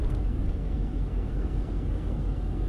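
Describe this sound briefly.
Inside a moving car: steady low rumble of engine and tyres on a wet road.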